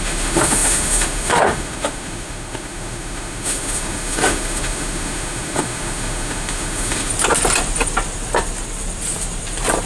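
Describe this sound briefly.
Scattered knocks, scrapes and rustles of people moving through a doorway among loose debris.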